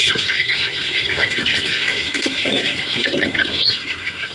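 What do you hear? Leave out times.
A flock of young chickens peeping and cheeping in a dense, continuous chorus, with wings flapping as they rush out, and a few sharp knocks.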